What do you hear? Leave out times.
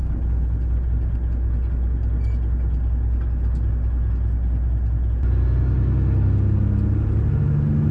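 Diesel engine of a Freightliner Classic XL semi truck running steadily on the road.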